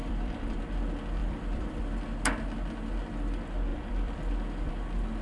Woodbridge, UK - agricultural hose reel irrigation system
water stressed irrigation of potatoes in Suffolk using agricultural hose reel computer programmable system pumping water via leaky hose connection points.
Marantz PMD620
England, United Kingdom, May 2022